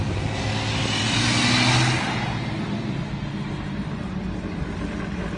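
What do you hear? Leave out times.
Vintage and classic cars driving past one after another, their engines swelling as each one approaches and fading as it goes.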